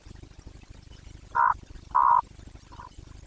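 Two short, harsh animal calls about half a second apart, a little under one and a half seconds in, then a fainter third call about a second later, over a low steady background hum.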